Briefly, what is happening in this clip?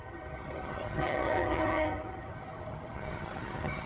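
Pennsylvania Railroad E-unit diesel locomotives sounding their multi-note horn.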